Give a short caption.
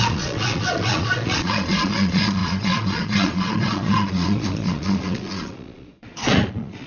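Hacksaw cutting through a weathered wooden block held in a bench vise.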